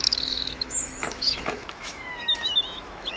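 Birds chirping and whistling: a quick run of repeated notes falling in pitch in the first second, then scattered short chirps and warbles.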